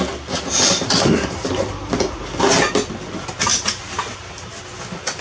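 A cardboard box being opened by hand: flaps pulled and folded back with rustling and scraping, with several sharp knocks and clinks from the enamel cups and plates packed inside.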